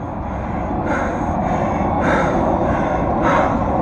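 A man breathing hard and out of breath after a set of burpees, three heavy breaths about a second apart, over a steady low rumble.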